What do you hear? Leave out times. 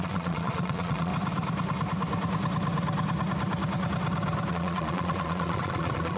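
Engines of several vintage tractors running as they pass slowly in a line, with a fast, even pulsing throughout.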